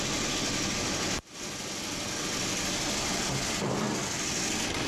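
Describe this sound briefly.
Electric drum drain-cleaning machine running, its spinning steel cable rattling and clattering as it is fed into a floor drain plugged with grease.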